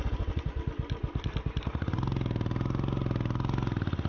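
Royal Enfield single-cylinder motorcycle engine running with an even, rapid thump, revved up and held for about two seconds in the middle before dropping back.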